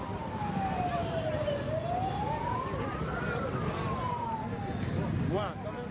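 A vehicle siren wailing in slow sweeps, falling, then rising, then falling again in pitch, over the hubbub of a street crowd. A man starts talking near the end.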